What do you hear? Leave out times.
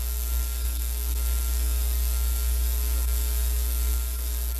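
Steady low electrical hum with a faint hiss, the background noise of the recording.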